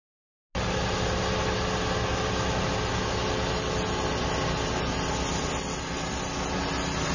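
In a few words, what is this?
engine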